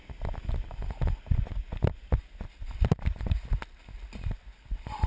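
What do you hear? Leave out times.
Handling noise on a handheld GoPro carried into the surf.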